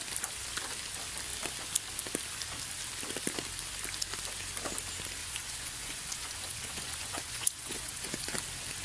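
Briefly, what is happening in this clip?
Steady rain falling on leaves and the ground.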